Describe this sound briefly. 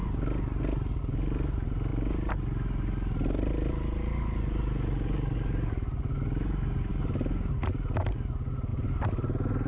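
Off-road motorcycle engine running over a rocky trail, its revs rising and falling with the throttle.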